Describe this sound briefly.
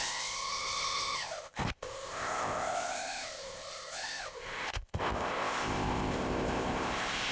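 FPV quadcopter's four Cobra 2204 2300kv brushless motors on three-blade props, heard from the onboard camera under heavy wind and prop-wash noise, their whine rising and falling in pitch with the throttle.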